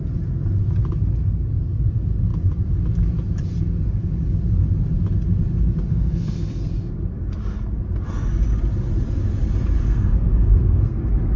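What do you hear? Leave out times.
Car driving slowly, heard from inside the cabin: a steady low rumble of engine and tyres.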